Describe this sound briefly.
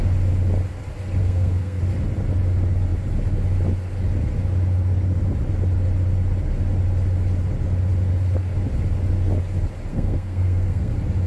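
Ship's machinery running with a steady low drone, heard on the open deck.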